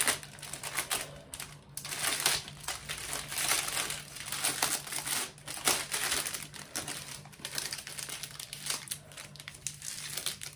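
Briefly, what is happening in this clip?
Clear plastic bag crinkling in irregular rustles as it is handled and turned over, with packets of diamond-painting drills shifting inside.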